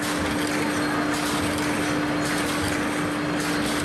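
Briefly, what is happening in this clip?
Tin can side seam welding machine running: a steady hum under dense machine noise.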